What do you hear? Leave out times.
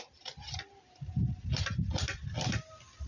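A knife cutting through a cabbage over a tray.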